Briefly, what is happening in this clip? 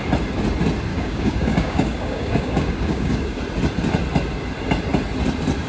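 A train running past steadily, its wheels clattering over the rail joints in a continuous run of clicks.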